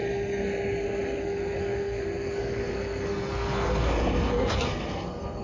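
Steady machinery hum, with a louder whooshing swell and low rumble about three and a half seconds in that cuts off sharply about a second later.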